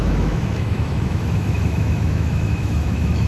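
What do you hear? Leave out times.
Street traffic on a wet road: buses, cars and motorbikes passing, a steady low engine rumble under the hiss of tyres on wet pavement.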